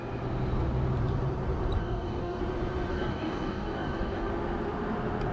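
Riding noise from a fat-tire e-bike: steady wind rumble on the microphone, tyre noise and a steady motor hum, with a brief high squeak right after the start.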